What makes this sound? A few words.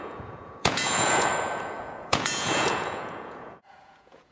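rifle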